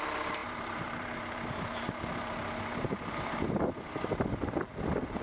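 A faint engine running steadily, with scattered knocks and clatter from about halfway through.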